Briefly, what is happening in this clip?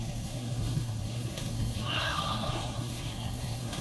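Meat and vegetables sizzling on a hot teppanyaki steel griddle, with occasional light clicks and scrapes of the chef's metal spatula, over a steady low hum. Short voices call out a few times in the background.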